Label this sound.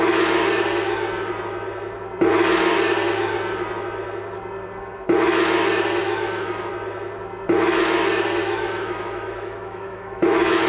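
gong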